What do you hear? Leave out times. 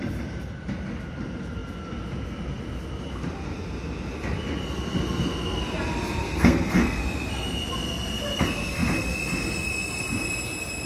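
An R160B subway train with Alstom propulsion pulls into the station.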